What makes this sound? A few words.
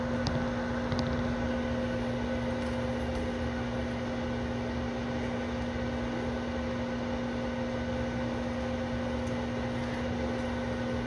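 microwave oven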